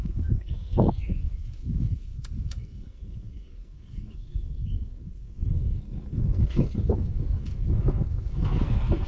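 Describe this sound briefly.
Wind buffeting the camera microphone on an open boat.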